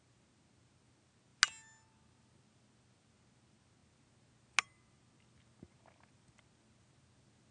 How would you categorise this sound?
Sound effects > Other mechanisms, engines, machines